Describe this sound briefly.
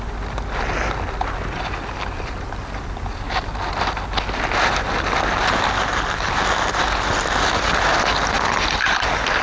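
Dry fallen leaves and grass on the forest floor rustling and crackling under a gloved hand.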